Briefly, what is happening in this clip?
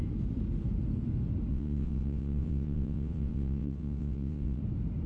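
Steady low rumble of engine and airflow noise inside the cabin of a Boeing 737-800 on descent, heard from a window seat behind the wing. A few faint sharp clicks are scattered through it.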